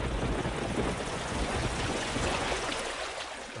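Heavy rain falling, a steady dense hiss with a low rumble underneath.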